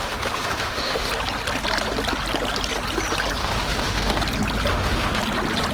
Soundscapes > Nature
A recording of water flowing through a small stream in a residential area.